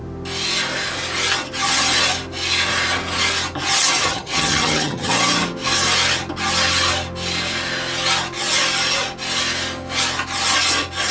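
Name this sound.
wood scraping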